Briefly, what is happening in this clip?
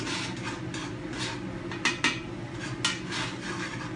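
A utensil stirring and scraping sautéing onions, carrots and garlic in a large metal stockpot.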